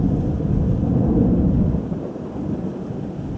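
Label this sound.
jet airliner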